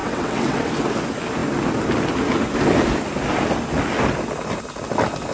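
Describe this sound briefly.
Large plastic tarp rustling in repeated swishes as it is dragged, shaken out and spread on the ground.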